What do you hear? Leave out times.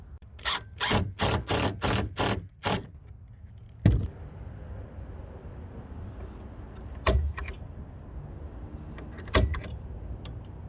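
Power tools working wood.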